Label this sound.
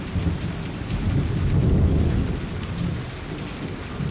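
thunderstorm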